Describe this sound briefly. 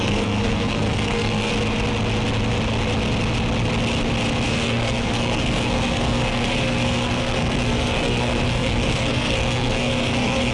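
Honda CB750's inline-four engine running under way, with a steady rush of wind and road noise.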